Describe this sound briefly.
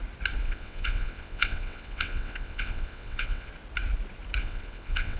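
Steady walking on a packed snow trail.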